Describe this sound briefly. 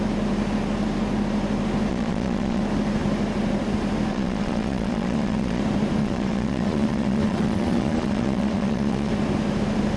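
Steady drone of a ferry's engines and machinery heard from the deck: a strong low hum over an even wash of noise, unchanging throughout.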